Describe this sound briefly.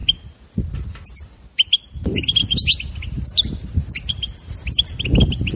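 European goldfinch twittering ('batbata'): quick runs of short chirps and trills in bursts, the excited chatter played to stimulate a goldfinch to sing.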